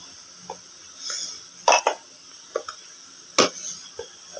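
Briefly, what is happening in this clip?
Small plastic toy pots, lids and a kettle clacking lightly as they are picked up, set on a toy stove and fitted with lids: about ten short, irregular knocks.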